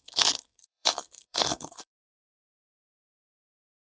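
Foil trading-card pack wrapper crinkling and tearing open, in three short bursts over about two seconds, then silence.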